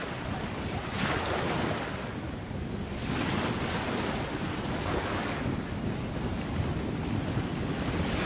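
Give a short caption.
Small waves washing onto a sandy beach.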